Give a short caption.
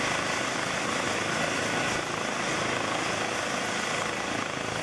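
Airbus H135 twin-turbine helicopter running with its rotor turning: a steady turbine and rotor noise.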